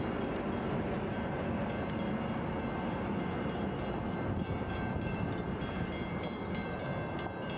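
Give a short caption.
Metra commuter train of bilevel gallery cars rolling past, with steady wheel and rail noise.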